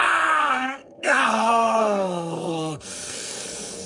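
A man's voice yawning loudly in two long, drawn-out vocal yawns that fall in pitch, the first lasting about a second and the second about two seconds, then a quieter steady hiss near the end.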